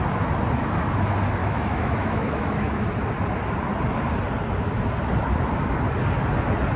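Steady freeway traffic noise: a continuous wash of passing cars with no single vehicle standing out.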